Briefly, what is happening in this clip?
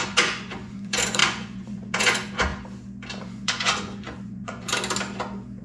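Hand socket ratchet tightening skid plate bolts in short strokes.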